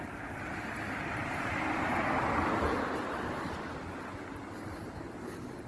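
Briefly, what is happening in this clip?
A Toyota Prius passing close by.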